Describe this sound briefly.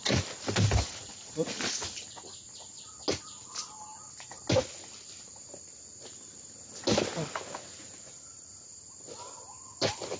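Oil palm harvesting at the tree.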